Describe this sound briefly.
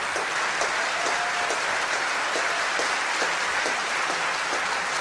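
Concert hall audience applauding steadily after a piano performance.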